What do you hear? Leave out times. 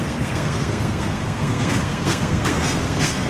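Loaded covered hopper cars of a CSX freight train rolling past a grade crossing: a steady heavy rumble with the wheels clacking over the rail joints.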